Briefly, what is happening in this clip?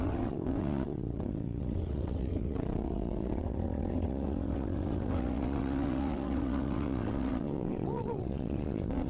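Yamaha Raptor 700R quad's single-cylinder four-stroke engine, fitted with an aftermarket Monster exhaust, revving up and down repeatedly as it is ridden through sand, its pitch rising and falling with each throttle change.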